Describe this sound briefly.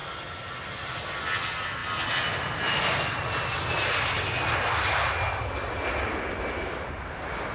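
Airbus A320's jet engines at takeoff thrust as the airliner rolls past down the runway.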